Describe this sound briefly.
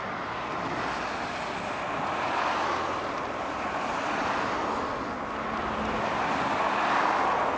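Boeing 777-200ER's GE90 turbofan engines at takeoff power as the airliner lifts off and climbs past.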